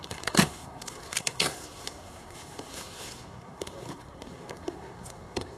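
Taped-down plastic wrap being peeled back from the top of a container: irregular crinkling and tearing crackles, the loudest about three-quarters of half a second in.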